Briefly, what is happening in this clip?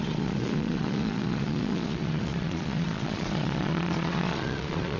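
Ride in a small motor vehicle through night-time street traffic.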